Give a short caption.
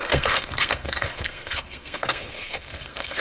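Plastic wrapping being torn and crinkled off a cardboard trading-card box, with the box rubbing and knocking as it is handled.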